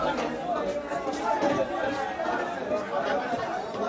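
Chatter of many voices, with short knife scraping strokes as the scales are scraped off a large rohu fish.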